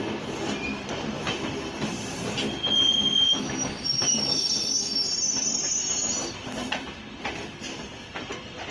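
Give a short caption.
Indian Railways passenger coaches rolling slowly on the rails, with a steady wheel rumble and clattering over rail joints.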